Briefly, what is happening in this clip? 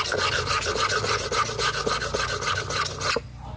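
A dull scissor blade held flat and rubbed in quick, even back-and-forth strokes on a wet sharpening stone, scraping steadily.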